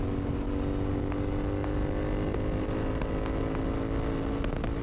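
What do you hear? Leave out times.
Royal Enfield Interceptor 650's parallel-twin engine running through a Red Rooster full-system aftermarket exhaust while the motorcycle accelerates on the road. The exhaust note climbs steadily in pitch and drops back a few times.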